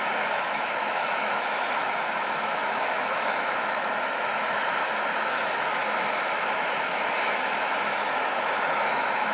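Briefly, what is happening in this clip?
Airbus A380's four jet engines running at taxi power: a steady rushing noise with a faint whine held on one note.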